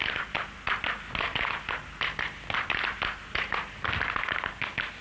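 Rapid, irregular clusters of sharp wooden clacks from percussion played in a dance routine, several strokes a second.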